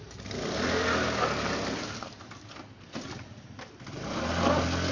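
Honda Activa 3G scooter's 110 cc single-cylinder engine revved hard twice, swelling about half a second in and again near the end, with a few sharp knocks in the lull between.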